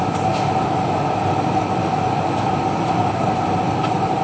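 Steady mechanical hum: a constant mid-pitched tone over an even rushing noise, with a few faint clicks in the first second.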